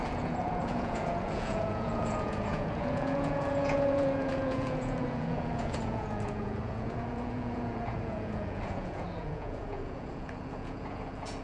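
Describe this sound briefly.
Bus drivetrain and road noise heard from inside the saloon, with a whine that falls slowly in pitch as the bus slows, and a few light rattles and knocks from the body.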